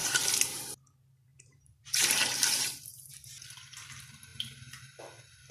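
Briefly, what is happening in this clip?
Masala frying in oil in a large pot with a steady sizzle.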